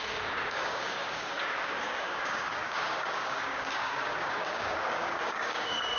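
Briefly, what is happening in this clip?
Table tennis rally: the ball clicking off bats and table in quick exchanges, with more ball clicks from other tables nearby and a faint murmur of voices in a large hall.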